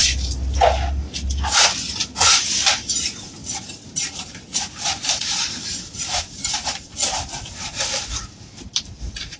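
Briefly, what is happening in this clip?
Hand trowel scraping and knocking against a bucket: short irregular scrapes with sharp knocks between them.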